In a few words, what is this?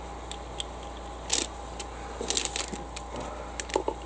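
object handling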